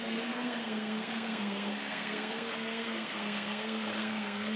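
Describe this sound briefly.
A diesel tractor-pull engine running flat out under load as it drags the sled, a loud steady drone.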